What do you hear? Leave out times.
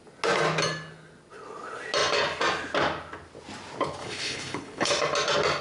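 Open-end wrench clinking on the nut and bolt of a snowblower auger-shaft bearing flange as it is tightened: irregular metal clicks and knocks in runs, with quieter pauses between them.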